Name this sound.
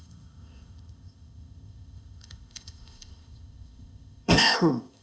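plastic packaging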